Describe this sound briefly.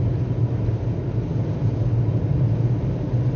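Steady low drone of a Volkswagen Golf IV driving on a snow-covered road, heard from inside the cabin: engine and road rumble at an even speed.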